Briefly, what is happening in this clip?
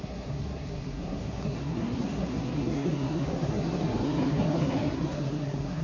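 Street traffic dominated by buses: a steady low engine hum from queued buses.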